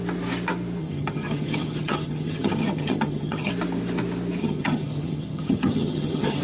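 Sharp plastic clicks and taps as a 4 GB RAM module is pressed into a memory slot on a Mac Pro processor riser card and clicks into place, over a steady low hum.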